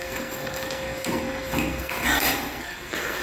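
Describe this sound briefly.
A few faint clicks of a metal telescoping drawer slide being handled and fitted onto the side of a wardrobe drawer.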